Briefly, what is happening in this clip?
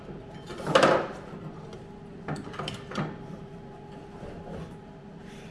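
Hand tools working on bare car-body sheet metal: irregular metallic clunks, knocks and scrapes in short spells.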